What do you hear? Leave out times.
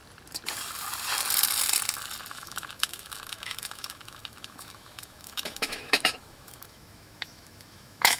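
Sausages and eggs frying in a camp frying pan on a portable gas stove.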